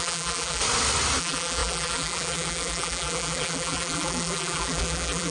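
Steady background noise of a busy shop: an even hiss with a faint steady hum, no distinct event standing out.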